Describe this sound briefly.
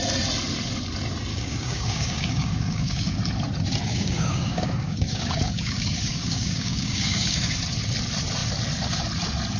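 Water from a hose pouring steadily into a basin of muddy loess water, splashing and churning it to foam.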